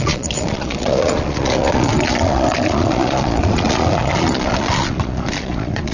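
A golden retriever walking on a concrete sidewalk, its claws clicking on the pavement, along with the walker's footsteps. A low rolling rumble runs under the clicks from about half a second in until about four and a half seconds in.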